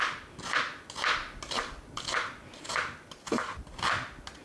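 Kitchen knife chopping an onion on a plastic cutting board: about eight cuts at roughly two a second, each ending in a sharp knock of the blade on the board.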